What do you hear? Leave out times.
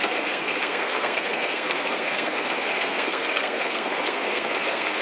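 Steam-hauled train running along the line, heard from right beside the GWR pannier tank locomotive: a steady running noise with the clatter of wheels over the rail joints.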